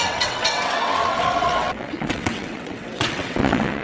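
Boxing ring bell struck rapidly, about four clangs a second, each ringing on, signalling that the fight has been stopped. The clanging ends about a second in and its ring dies away. A few sharp knocks and dull thuds follow in the second half.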